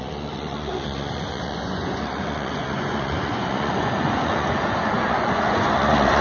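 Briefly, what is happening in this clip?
Road traffic passing close by.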